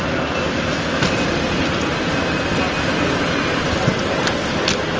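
Heavy engine running at a steady idle, a continuous low rumble with a faint steady hum, typical of fire apparatus parked at a fire scene. A few short knocks, about a second in and again near the end, come as burnt furniture is handled.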